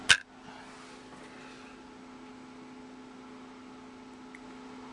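A steady low electrical hum. A single sharp click about a third of a second in is the loudest sound.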